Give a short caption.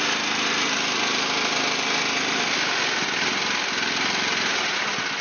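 Riding lawn mower's small engine, running on propane, revved up and dropped back several times as the throttle lever is moved. Its pitch rises briefly with each opening of the throttle and settles back toward a steady run in between, showing good throttle response on the propane conversion.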